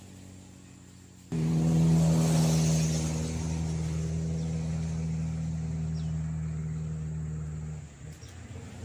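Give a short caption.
Motor vehicle engines on a nearby road.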